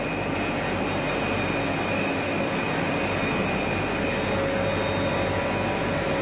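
Boiler-room machinery running: a steady, constant rushing drone with a faint high whine held through it.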